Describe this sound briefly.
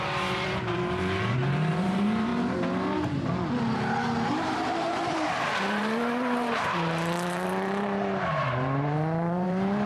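Drift cars sliding around a cone course: an engine revs up and falls back again and again as the throttle is worked through the slides, with tyres squealing.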